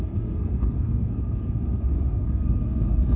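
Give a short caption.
Airliner cabin noise on the landing roll.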